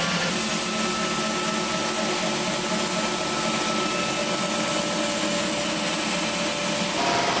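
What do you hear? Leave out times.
Robotic CNC polishing machines running, their buffing wheels working stainless steel parts: a loud, steady mechanical noise with a steady motor whine.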